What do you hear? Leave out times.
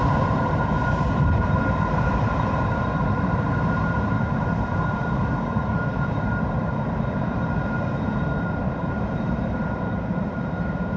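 Airliner's engines running: a steady whine over a deep rumble, slowly fading as the aircraft moves away.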